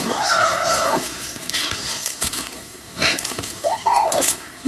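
A black kitten meowing three times in drawn-out calls, the last starting near the end, with light crinkling clicks from the silver wrapper toy it is pawing and biting.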